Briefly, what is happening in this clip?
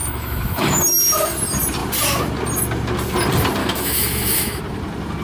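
Automated side-loader arm on a refurbished 2009 Autocar dual-axle garbage truck picking up and dumping a trash cart. The engine drone steps up and down in pitch while it drives the arm's hydraulics, and the cart knocks against the hopper many times as it is shaken out and set back.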